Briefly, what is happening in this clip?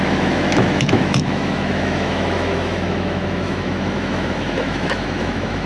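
A vehicle engine running steadily at idle.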